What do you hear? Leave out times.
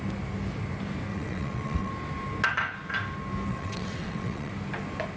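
Silicone spatula stirring cream and milk in a pan, with a few light knocks and clinks against the pan.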